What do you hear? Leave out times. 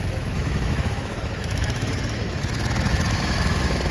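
Passenger motorboat's engine running steadily, a low pulsing drone with a hiss above it.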